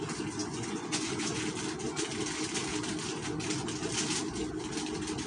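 A steady low mechanical hum, with plastic snack sachets crinkling irregularly as they are handled.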